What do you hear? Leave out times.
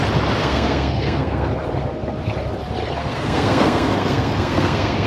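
Water rushing and splashing along a moving boat's hull, with wind buffeting the microphone and a steady low engine hum underneath.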